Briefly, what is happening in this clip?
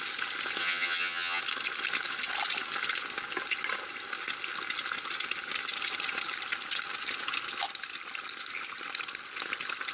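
Eggs frying in hot oil in a frying pan over a campfire.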